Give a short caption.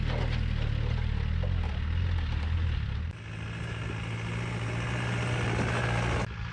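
Land Rover Discovery 300Tdi's four-cylinder turbodiesel engine working under load up a steep, rutted dirt track, its pitch rising and falling.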